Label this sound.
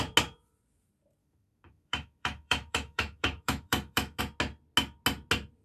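hammer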